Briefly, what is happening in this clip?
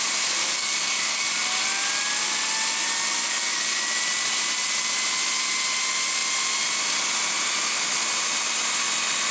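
Loud hiss of compressed air from a blow gun aimed at a tin can turbo jet engine's rotor wheels.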